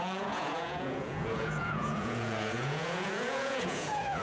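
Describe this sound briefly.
World Rally Car 1.6-litre turbocharged four-cylinder engines at full attack, the revs climbing hard and dropping sharply again and again through gear changes and braking. The first car is very loud and close.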